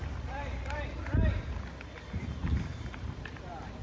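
Background voices of people talking and calling over a steady low rumble, with a loud, short low thump about one and a half seconds in and a weaker one a second later.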